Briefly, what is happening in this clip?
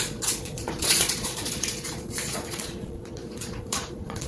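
Baseball cards being handled: irregular soft rustling, flicking and small clicks of cards being leafed through and laid on a wooden table.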